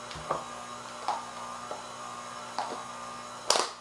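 KitchenAid stand mixer running with its flat paddle beater, mixing a wet bread dough: a steady motor whir with a few short knocks, the loudest near the end.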